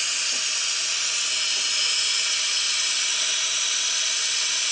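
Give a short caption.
Compressed air hissing through the venturi of a vacuum coolant filler, drawing a vacuum on the car's cooling system.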